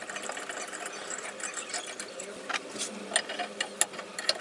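Metal clicks and taps as a C-clamp is screwed down on a steel plate on a drill press table; the clicks become sharper and more frequent in the second half.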